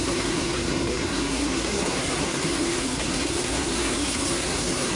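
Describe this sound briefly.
A pressure washer's engine runs steadily while a rotary surface cleaner sprays across a concrete driveway, a constant engine drone under a dense hiss of spray.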